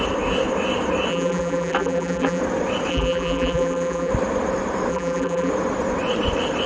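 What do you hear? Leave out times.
A person eating poori by hand, tearing the bread and chewing, with a few sharp mouth clicks.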